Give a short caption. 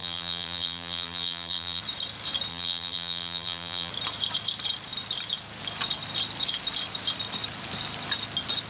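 Metal takoyaki picks clicking and scraping against the iron wells of a takoyaki griddle as the balls are turned: a rapid, continuous clinking with a high ringing edge, over a steady low hum.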